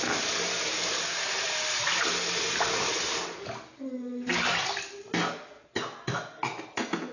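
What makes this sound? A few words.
faucet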